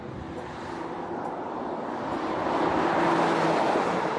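Porsche Macan Turbo's 2.9-litre twin-turbo V6 driving past with tyre noise on tarmac, growing louder to a peak about three seconds in as the car goes by, then easing off.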